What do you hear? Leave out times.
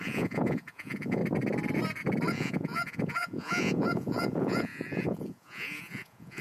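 Hand-held goose calls blown by hunters: a fast, continuous run of short honks, many with a sharp upward break in pitch.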